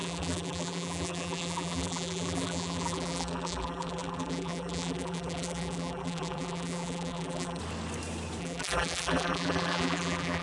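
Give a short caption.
A steady low drone.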